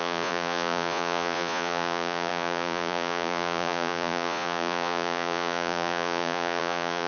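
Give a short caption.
Rain-swollen creek in flood, its fast water rushing over rocks in a loud, steady roar.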